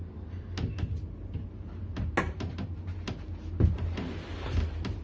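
Wooden wardrobe cabinet being handled: a series of light knocks and clicks from its door and shelves, the loudest about two and three and a half seconds in, over a steady low hum.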